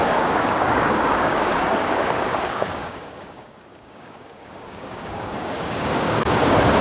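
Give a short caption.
Ocean surf.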